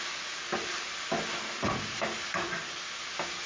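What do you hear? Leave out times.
Crumbled tofu sizzling in hot oil in a nonstick frying pan.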